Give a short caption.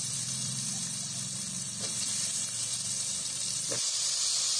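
Masala sizzling in oil in a kadhai as raw potato pieces are dropped in, with a few soft knocks.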